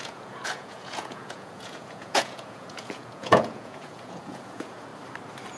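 Footsteps on pavement, a few light steps about half a second apart, then two sharper, louder knocks about two and three seconds in.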